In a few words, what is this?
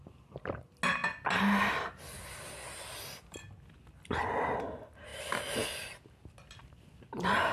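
breathing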